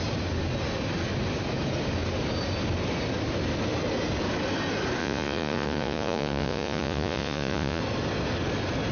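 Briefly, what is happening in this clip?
Double-stack intermodal freight train's loaded well cars rolling past: a steady, loud rumble and clatter of steel wheels on the rails.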